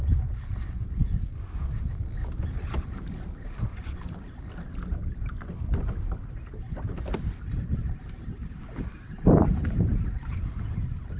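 Wind buffeting the microphone on a fishing kayak, with scattered small knocks from the boat and tackle. About nine seconds in there is one louder thump.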